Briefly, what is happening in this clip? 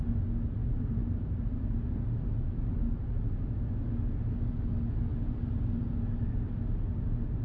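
Suzuki Hustler kei car cruising at expressway speed through a road tunnel, heard from inside the cabin: a steady road and engine noise with a constant low hum, unchanging throughout.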